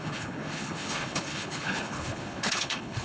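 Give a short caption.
A few light clicks and knocks from handling the rifle and its ammunition box.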